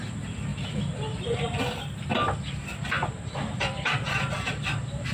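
A few sharp metallic clacks, the loudest about two seconds in and two more at roughly one-second intervals after it, as an aluminium window profile is handled and seated in a hand-operated punch press.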